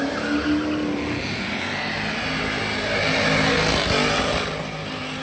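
Chevrolet Monte Carlo's engine revving hard and held high as the car does a burnout, its rear tyres spinning and smoking. The revs dip briefly about four seconds in, then climb again.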